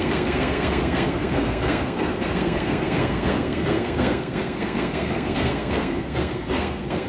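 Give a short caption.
New York City subway train pulling out and running past along the platform, steel wheels clicking rapidly over the track with a low rumble.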